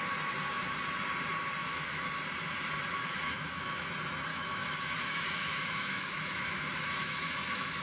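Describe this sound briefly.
Airbus A320 jet engines running at taxi power.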